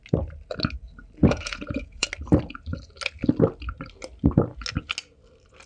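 Close-miked wet eating sounds of spicy seafood ramen: irregular short smacks and squishes, about three a second, easing off near the end.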